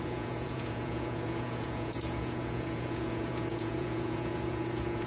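Steady mechanical hum from a kitchen appliance, with a few faint crackles from sausage and flour frying in a skillet on a gas burner.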